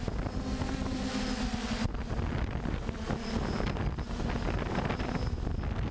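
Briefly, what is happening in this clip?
Electric motors and propellers of a Gaui 540H multirotor, heard from the camera riding on it: a steady hum whose pitch wavers up and down as the motors speed up and slow down, over heavy wind buffeting on the microphone.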